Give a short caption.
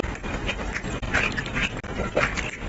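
Close-miked eating sounds: irregular wet clicks and squelches from a hand mixing rice with curry, and from a mouth chewing.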